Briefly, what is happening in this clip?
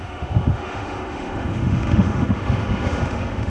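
Engine and propeller of a 30% scale Extra 260 radio-controlled aerobatic plane in flight, its pitch sliding down and back up as the plane passes and manoeuvres overhead.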